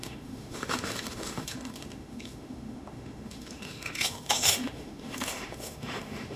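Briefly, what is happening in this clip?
Two people biting and chewing Lay's potato chips: scattered crisp crunches.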